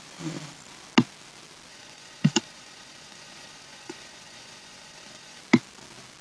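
Computer mouse clicking: a single sharp click, then a quick double click, a single click and another quick double click, spread over several seconds.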